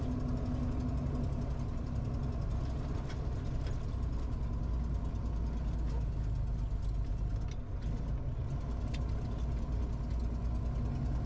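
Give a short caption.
Heavy truck's diesel engine running steadily, heard from inside the cab.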